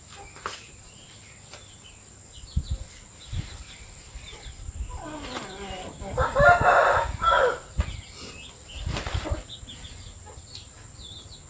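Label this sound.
rooster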